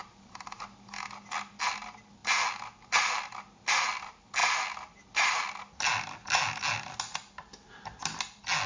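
Metal-rimmed scroll wheel of a Logitech M705 Marathon wireless mouse spun again and again with the finger, about one and a half strokes a second. Each stroke is a quick run of ratcheting clicks from the wheel's notched scrolling mode, a bit noisy.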